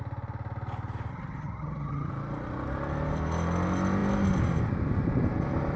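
Yamaha MT-15's single-cylinder engine pulling away from idle and accelerating, its pitch rising through first gear, dropping at the shift to second about four and a half seconds in, then climbing again as the bike speeds up.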